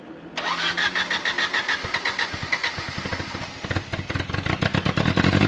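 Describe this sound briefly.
Off-road race car engines revving hard as the cars accelerate up a gravel road toward and past the listener, the engine note climbing in pitch. The sound changes abruptly several times between passes.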